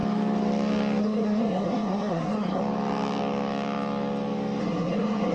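The cruise ship Queen Elizabeth's horn sounding one long, steady, low blast.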